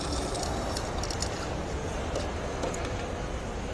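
Steady low background rumble, with a few brief, faint clicks in the first three seconds.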